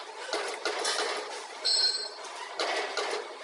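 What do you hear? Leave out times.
Sheet-metal duct elbow clattering and clinking as it is turned through the rollers of a round duct elbow making machine.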